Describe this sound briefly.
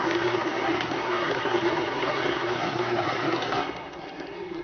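Drill press running steadily as it drills a pilot hole through the compact bender's handle.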